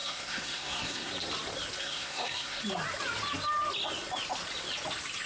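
Farmyard birds calling: chickens clucking and small birds chirping in short, scattered calls.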